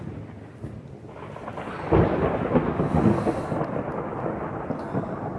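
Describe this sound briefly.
Thunderstorm.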